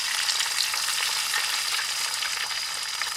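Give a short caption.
Whole chicken frying in hot oil in a steel pan: a steady sizzle with fine crackles.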